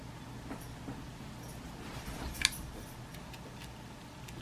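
A few light clicks of small lead airgun pellets being handled and picked out of their metal tin, with one sharper click about two and a half seconds in, over a steady low hum.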